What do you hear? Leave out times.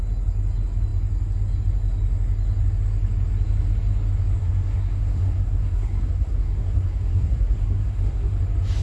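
Low diesel rumble of a pair of EMD G26MC-2U (CC202) locomotives approaching at the head of a loaded coal train.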